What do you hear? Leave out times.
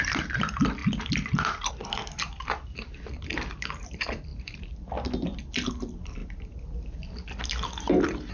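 A person chewing and biting food close to the microphone: wet mouth sounds and crunchy clicks in irregular bursts. A few louder bites stand out.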